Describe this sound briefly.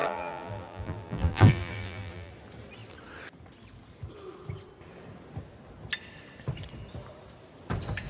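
Fencers' feet on the piste in a large hall.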